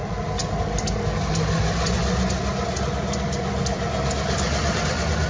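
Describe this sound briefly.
Union Pacific diesel locomotives rolling slowly past, their engines running with a steady low rumble.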